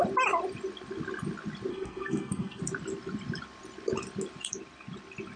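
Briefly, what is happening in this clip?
Chewing and wet mouth noises of people eating fried chicken cutlets and fish fingers by hand, with many small scattered clicks and crunches over a steady low hum.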